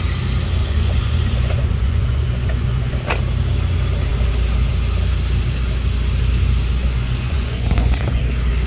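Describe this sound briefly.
Petrol-engined yard equipment droning steadily.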